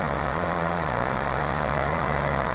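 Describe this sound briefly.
Class 158 diesel multiple unit standing at the platform, its underfloor diesel engines idling with a steady low hum.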